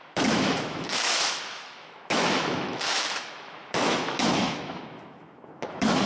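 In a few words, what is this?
fireworks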